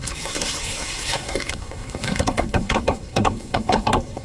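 A hooked crappie being lifted out of the water and swung toward a boat on a short rod: a quick run of clicks and knocks in the second half, over a low steady hum.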